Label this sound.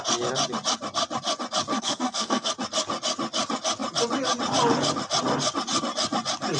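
salt grating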